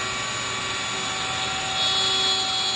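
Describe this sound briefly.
A Bosch 1617EVS router on a CNC Shark running at full speed with a steady high whine, together with the even rushing of a shop vacuum on the dust boot.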